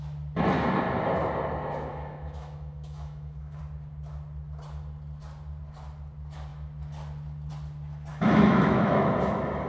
鐵漢堡, Lieyu Township - Underground tunnels
Analog mines, Abandoned military facilities
Zoom H2n MS +XY
福建省, Mainland - Taiwan Border, 4 November 2014